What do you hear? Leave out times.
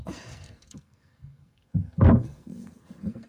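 Rustling and handling noise of clothes and a hand-held phone as a boy clambers into a wardrobe.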